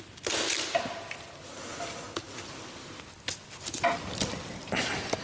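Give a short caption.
A skinned deer carcass being butchered by hand: a few sharp cracks and snaps as the lower leg is worked at the joint.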